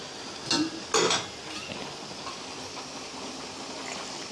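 A few sharp clinks of a metal spoon against a stainless-steel pot in the first second and a half, over the steady sizzle of chicken frying in onion-tomato masala.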